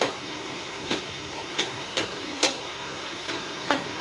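Hand stitching of a shoe: about six sharp, irregular clicks and snaps over four seconds as the needle and thread are worked through the shoe's upper and pulled tight.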